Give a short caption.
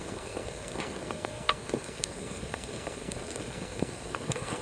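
Dry kindling twigs crackling and snapping.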